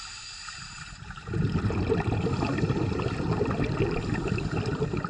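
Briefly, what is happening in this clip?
Scuba diver breathing underwater through a regulator.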